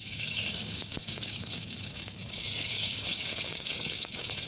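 Cooking oil poured into a hot wok, hissing and sizzling steadily as it hits the hot metal.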